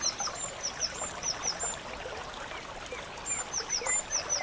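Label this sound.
bird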